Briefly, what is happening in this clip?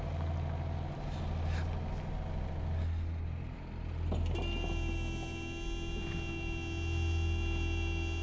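A Volkswagen Squareback station wagon's engine rumbles steadily as the car rolls across a field.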